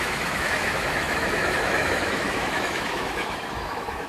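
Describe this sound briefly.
Freight train of covered wagons rolling through a station, a steady rumble of wheels on rails.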